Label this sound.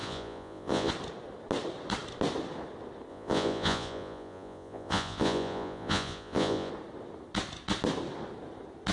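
fireworks cake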